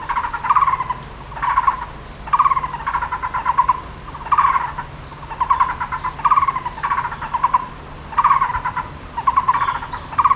小粗坑路, Xiaocukeng, Pinglin Dist. - Birdsong
Birdsong
Zoom H4n + Rode NT4